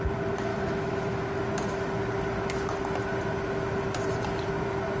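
A pot of soup boiling in a steel pot, stirred with a ladle that clicks lightly against the pot a few times, over a steady mechanical hum.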